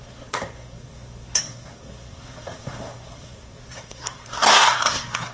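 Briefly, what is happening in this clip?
Tools and a plastic toolbox being handled.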